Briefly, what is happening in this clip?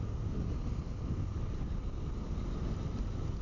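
Steady wind rush on the microphone with the Bajaj Dominar 400's single-cylinder engine running underneath while riding at a constant road speed.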